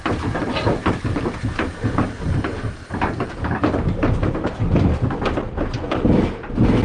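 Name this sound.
knocking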